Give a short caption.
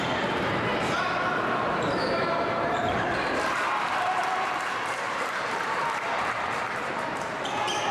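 Live gym sound of a basketball game: a basketball dribbling on a hardwood court over steady crowd chatter and shouting in a large hall, with a short run of high sneaker squeaks late on.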